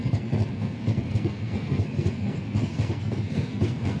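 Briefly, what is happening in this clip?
Freight train of tank wagons rolling past: a steady rumble with a fast, unbroken clatter of steel wheels on the rails.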